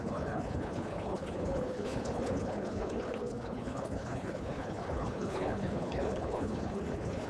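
Steady restaurant din: many voices talking at once at other tables, with a few faint clinks of knife and fork on a plate.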